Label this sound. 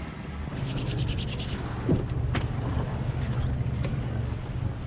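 wind noise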